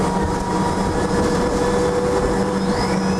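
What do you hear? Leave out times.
Karosa B961 articulated city bus running, heard from inside the passenger cabin: a steady engine and driveline drone with a constant hum.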